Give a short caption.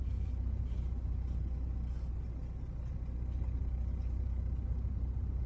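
Steady low rumble of a car idling, heard from inside the cabin.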